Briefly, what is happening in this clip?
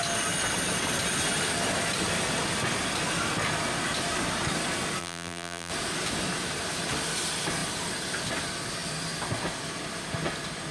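GWR Hall-class 4-6-0 steam locomotive 'Hagley Hall' passing close with its train, getting louder as it nears.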